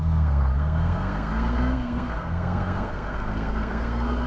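Hero Xtreme 160R's single-cylinder engine accelerating hard from a standstill. The pitch rises, drops sharply a little over two seconds in at a gear change, then climbs again.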